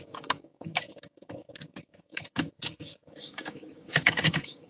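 Hard plastic dashboard trim around a Suzuki Mehran's instrument cluster being handled and worked loose, giving irregular clicks and taps, with a louder cluster of knocks about four seconds in.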